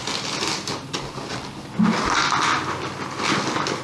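Crinkling and rustling of a Cheez-It cracker box and its plastic liner being handled, with crackers shaken out into a plastic bowl. There is a soft thump about two seconds in, and the crinkling is loudest just after it.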